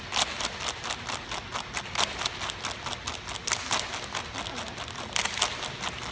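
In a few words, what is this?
clapping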